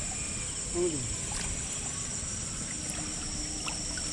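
Outdoor ambience of shallow water and wind: a steady low rumble with a continuous thin high-pitched drone above it, and a brief falling voice-like sound about a second in.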